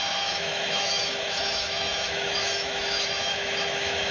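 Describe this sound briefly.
Spindles of a multi-head CNC router running with a steady whine while their carving bits cut floral relief into wooden panels, with a continuous rasping of wood being milled.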